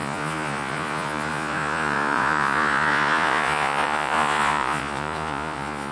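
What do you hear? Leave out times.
Road traffic: a vehicle passing.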